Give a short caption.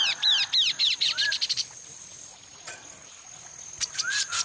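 Chestnut-capped babbler singing.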